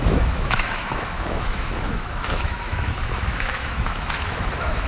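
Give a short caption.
Hockey skates scraping and gliding on rink ice, heard from a helmet-mounted camera.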